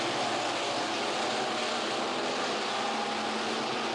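Several IMCA Sport Mod race cars' V8 engines running at racing speed, heard as a steady, dense, unbroken din of engine noise.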